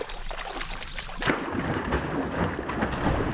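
Irregular water splashing as a hooked bass thrashes at the surface right beside the boat.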